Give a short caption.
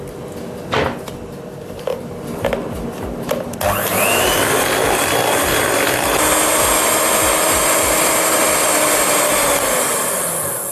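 Electric hand mixer beating thin cake batter in a glass bowl.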